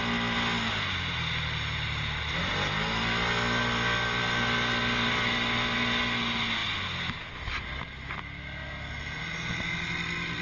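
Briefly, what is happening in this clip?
Side-by-side UTV engine pulling along a sandy beach.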